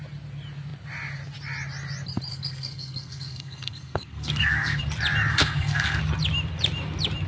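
Birds calling: a few harsh calls, then from about halfway a quick, steady series of short falling chirps.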